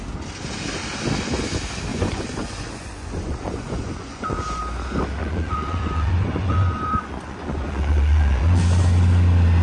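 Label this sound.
reversing truck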